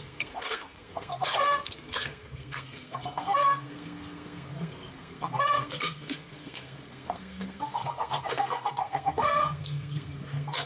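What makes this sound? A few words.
wok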